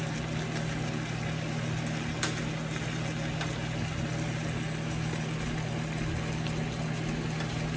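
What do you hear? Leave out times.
Steady low hum of a running kitchen appliance fan, unchanging throughout.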